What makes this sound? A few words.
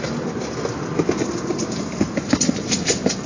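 clicks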